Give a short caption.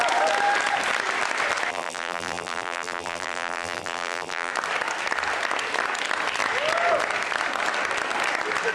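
Theatre audience applauding steadily.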